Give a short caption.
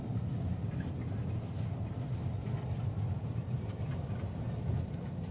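Steady low rumble of a small sightseeing road train running, heard from aboard.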